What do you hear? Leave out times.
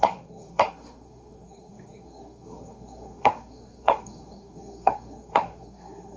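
A small kitchen knife chopping avocado against a wooden cutting board.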